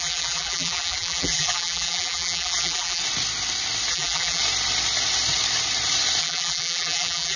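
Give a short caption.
Shredded cabbage frying in a nonstick frying pan, a steady sizzle and hiss, with soft scrapes of a silicone spatula as it is stirred now and then.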